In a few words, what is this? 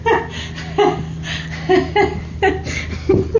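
laughter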